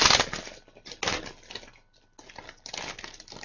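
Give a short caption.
Clear plastic bag crinkling and rustling as it is handled and pulled open by hand, in a string of irregular bursts.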